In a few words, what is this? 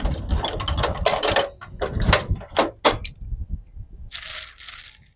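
hand tools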